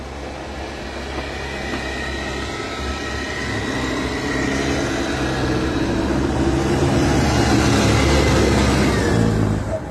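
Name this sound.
snowcat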